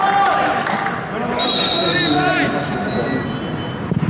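Footballers shouting to one another on the pitch, short calls that carry and echo in an empty stadium, over a steady background hiss.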